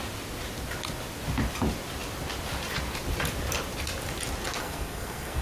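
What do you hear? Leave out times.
Dogs playing tug-of-war: faint, scattered clicks and taps from paws, claws and the toy.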